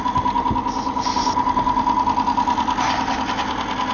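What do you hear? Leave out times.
Small outboard motor on a fishing boat running steadily at low trolling speed, with an even, fast pulse.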